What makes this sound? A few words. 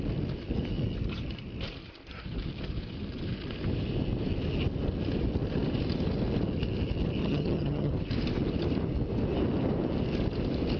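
mountain bike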